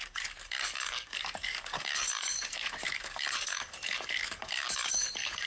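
Wheeled mechanical contraption rattling and clinking as it is pushed along, the trouser-darning machine on its cart. The clatter comes in bursts about every second and a bit.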